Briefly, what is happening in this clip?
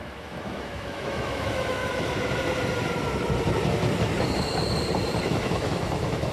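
Keisei Main Line commuter train running into the station, its wheels rumbling on the track while a whine falls steadily in pitch as it slows.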